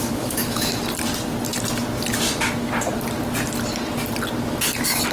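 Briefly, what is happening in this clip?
A baby chewing and gumming soft shrimp fritter: irregular small wet mouth clicks and smacks, over a steady low hum.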